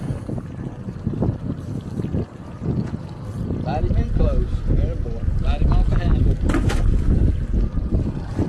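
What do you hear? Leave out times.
Wind noise on the microphone over water slapping against a small boat's hull, with brief faint voices now and then.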